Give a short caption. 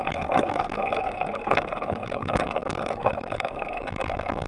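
Riding noise of a bicycle heard through a handlebar-mounted camera: a steady rush of tyres and wind with many small rattling clicks throughout.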